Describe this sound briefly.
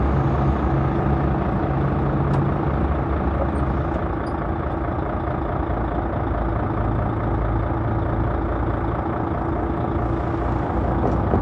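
Mercedes-Benz Actros diesel truck engine idling steadily while the truck stands parked.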